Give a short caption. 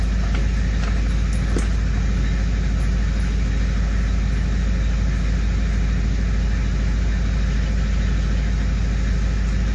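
Diesel truck engine idling steadily, a low even sound with no change in speed.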